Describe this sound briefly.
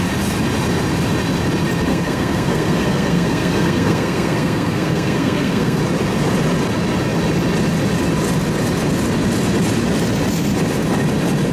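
A train rolling steadily past, its cars' wheels clicking over the rails, with an even rumble throughout.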